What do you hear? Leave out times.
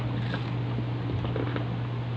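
A steady low hum.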